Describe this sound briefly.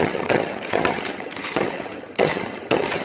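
Aerial fireworks going off in numbers.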